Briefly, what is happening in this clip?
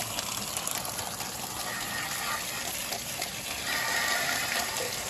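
Garden hose with a pistol-grip spray nozzle spraying a steady hissing jet of water onto a tire and wheel, rinsing off the foamed wheel-and-tire cleaner. The spray starts suddenly and its hiss swells a little as the jet moves over the rubber and chrome.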